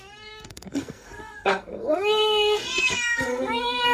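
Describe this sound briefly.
Domestic cat meowing.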